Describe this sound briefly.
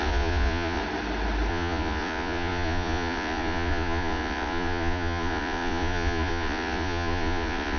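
Two EMD G26 two-stroke diesel-electric locomotives working hard together to start a heavy freight train from a stop.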